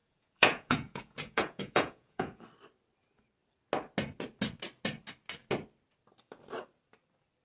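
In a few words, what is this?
spoon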